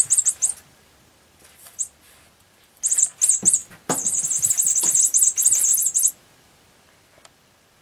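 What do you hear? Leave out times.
High-pitched, bird-like twittering from a cat's feather wand toy as it is jiggled.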